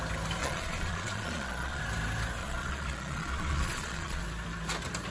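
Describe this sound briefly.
Off-road 4x4's engine running at low revs, swelling with throttle a few times, with a few sharp knocks.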